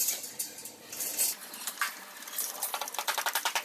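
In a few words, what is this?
mechanical clicking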